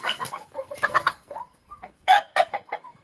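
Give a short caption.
A mixed flock of roosters and hens clucking and calling in short runs of repeated notes, with a few sharp noises in between.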